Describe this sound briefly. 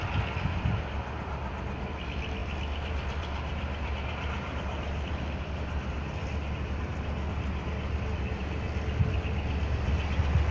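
Diesel freight locomotive approaching.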